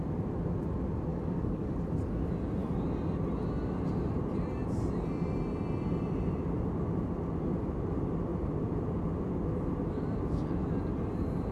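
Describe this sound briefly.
Steady drone of an airliner cabin in flight: engine and airflow noise, heavy and low, unchanging in level.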